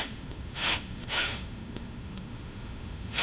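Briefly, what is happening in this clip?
Sharp, forceful breaths timed to the movements of a Tensegrity magical-pass sequence: about a dozen short, hissing puffs, several coming in quick pairs, over a quiet room.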